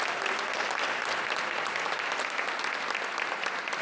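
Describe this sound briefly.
Theatre audience and cast applauding, a steady patter of many hands clapping.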